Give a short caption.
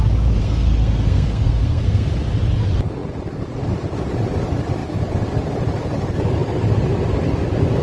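Fast passenger boat under way: engine running with the wake rushing and spraying behind the stern, and wind buffeting the microphone.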